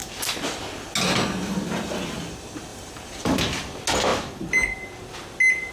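A metal pizza pan going into the oven with a clank and a short ring, then the oven door shut with two thuds. Near the end the range's control panel beeps twice as its keys are pressed to set the temperature and timer.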